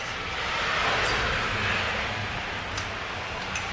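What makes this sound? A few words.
sheet metal brake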